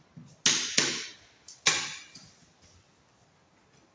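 Sharp plastic clicks and knocks from a twin switched socket outlet's faceplate being pressed and snapped into place on its surface-mounted box, three loud ones within about two seconds.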